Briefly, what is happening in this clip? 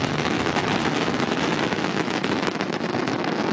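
Fireworks barrage: many shells bursting close together in a rapid, unbroken string of bangs and crackles over a constant low rumble.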